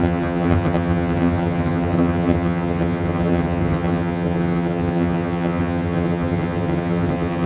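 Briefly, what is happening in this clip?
Bell 407 helicopter in steady cruise, heard from inside the cabin: an even drone of the rotor and its single turboshaft engine, with a thin steady high whine over it.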